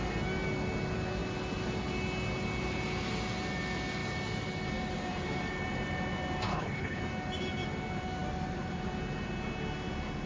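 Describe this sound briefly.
Heavy semi-truck's diesel engine running as it rolls slowly.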